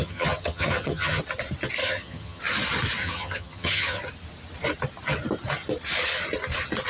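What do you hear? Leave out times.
Thick banana and rice-flour batter being stirred by hand in a plastic mixing bowl: irregular scrapes and taps of the utensil against the bowl.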